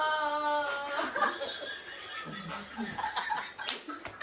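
A group of young people laughing, with stifled snickers and chuckles breaking out as they try to hold it in. It opens with a held high-pitched note that lasts about a second and a half before the laughter takes over.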